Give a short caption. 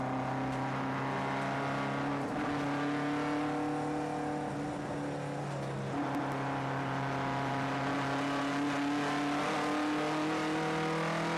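Turbocharged four-cylinder engine of a SAAB 900 race car heard from inside the cabin under racing load.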